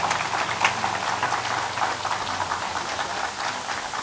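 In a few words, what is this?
applause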